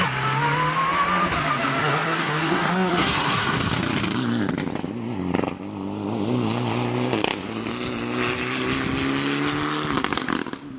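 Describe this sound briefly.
Rally car engine revving hard and rising in pitch again and again as it goes up through the gears, with tyre noise, heard over several fast passes.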